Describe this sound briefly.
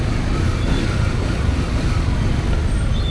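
Motorcycle engine running in jammed traffic.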